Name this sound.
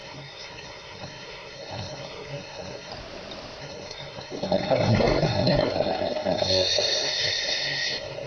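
scuba regulator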